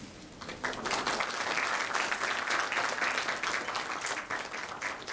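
Audience applauding as an award certificate is handed over, building up about half a second in and dying away near the end.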